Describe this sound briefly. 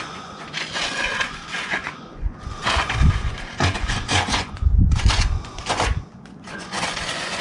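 Flat piece of wood dragged back and forth across wet concrete in a plastic pier cap mould, screeding it flat: an uneven rasping scrape.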